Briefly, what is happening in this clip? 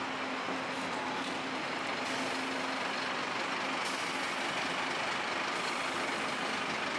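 City bus engine running close by as the bus moves slowly past.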